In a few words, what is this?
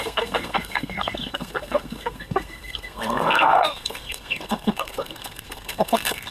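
chickens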